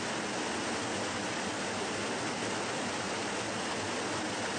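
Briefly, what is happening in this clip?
Waterfall: water pouring over rock in a steady, unchanging rush.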